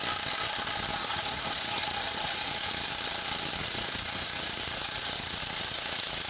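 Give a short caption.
Cordless 18V impact wrench (YATO YT-82930) hammering continuously, its rapid impacts driving a long carpentry screw into a solid timber beam without a pilot hole. It starts a moment in.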